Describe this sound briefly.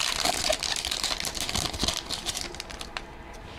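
Foil wrapper of a Panini Mosaic NBA trading-card pack being torn open and crinkled by hand.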